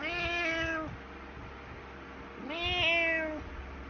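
Domestic cat giving two long meows about two seconds apart, the second slightly louder, each rising briefly and then held before trailing off. They are insistent meows of a cat trying to get its owner out of bed.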